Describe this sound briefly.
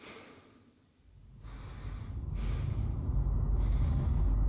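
Sound-designed soundtrack effects.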